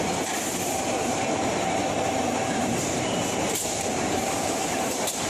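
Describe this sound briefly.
Lanson GT2-LS360B thin-wall injection moulding machine cycling, moulding 1000 ml containers four at a time.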